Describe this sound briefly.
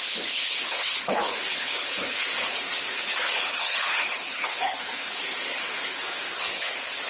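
Stir-fry in a carbon-steel wok over a high gas flame.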